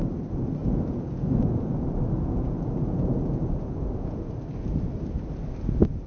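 Thunder rumbling low and long over falling rain, the rumble dying away near the end. A single sharp tap comes just before the end.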